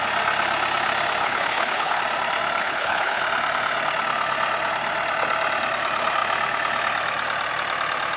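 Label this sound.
tractor engine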